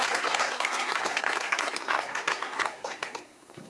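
Audience applauding, dying away to a few scattered claps about three seconds in.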